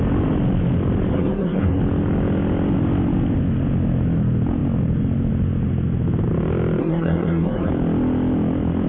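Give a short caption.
Motorcycle engine running under way on the road, its pitch slowly rising and falling as the bike speeds up and eases off, over a steady rush of road and wind noise.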